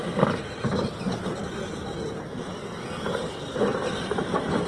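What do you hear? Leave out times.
RC monster trucks racing on a dirt track, their electric motors and drivetrains running steadily, with several short louder sounds scattered through.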